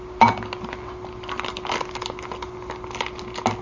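A sharp clack of a clear plastic lid being handled about half a second in, then light crinkling and small clicks of an instant-ramen bag being handled and folded, with another click near the end.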